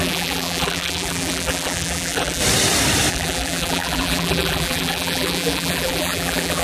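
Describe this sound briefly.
Pedestrian street ambience.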